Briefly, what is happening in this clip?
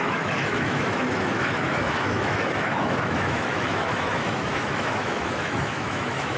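Cobblestones and gravel pouring down a barge's wet steel unloading ramp in a steady rushing rattle, with rain falling and a few louder stone knocks.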